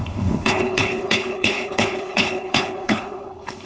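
A padded hatchet head tapping a new ISIS crank onto a unicycle's splined hub axle: eight sharp taps, about three a second, with a ringing tone that carries on after them. The taps seat the greased crank onto the axle.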